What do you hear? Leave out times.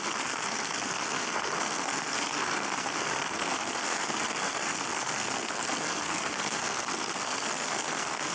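Heavy rain falling steadily on a tent, a dense, even hiss at a constant loud level.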